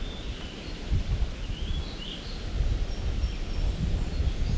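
Outdoor ambience: a gusting low rumble of wind on the microphone, with small birds chirping several times in short calls.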